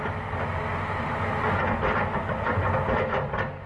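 Hitachi Zaxis 350 excavator's diesel engine running steadily while its bucket dumps a load of coal into a dump truck bed. The coal lands as a rapid clatter of knocks starting about two seconds in and lasting under two seconds.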